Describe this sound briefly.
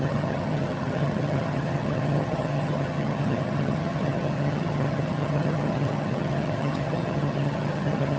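Steady mechanical hum.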